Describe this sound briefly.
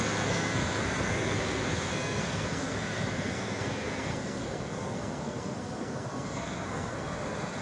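Surf breaking and wind on the microphone, with a tractor engine running as it pushes a boat trailer into the waves.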